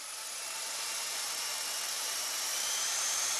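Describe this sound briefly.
An electric power tool's motor running and spinning up.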